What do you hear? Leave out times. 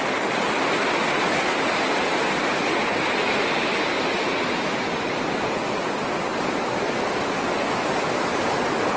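Ocean surf breaking on a beach: a steady rush of water without distinct wave-by-wave swells.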